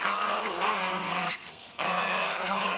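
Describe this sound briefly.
Maltese puppy growling while tugging a plush toy in a game of tug-of-war, a playful possessive growl. It comes in long, continuous bouts.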